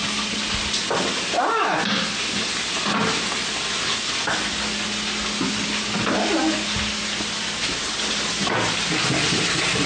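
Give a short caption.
Tofu frying in oil in a pan with a steady sizzle, mixed with irregular sharp knocks of a knife chopping broccoli on a plastic cutting board.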